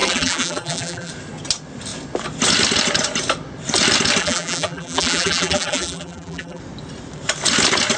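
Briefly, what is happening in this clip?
Briggs & Stratton 60102 2 hp single-cylinder engine being pull-started over and over, about a dozen quick recoil-starter pulls in runs with short pauses between. The engine turns over on each pull but does not start.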